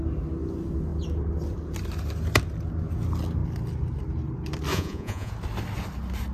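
Hands handling an avocado scion and grafting tools over a steady low background rumble, with one sharp click about two seconds in and a brief rustle a couple of seconds later.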